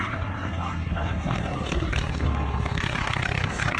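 Piston engine of a World War II-era propeller plane droning as it flies past, with its pitch shifting about halfway through.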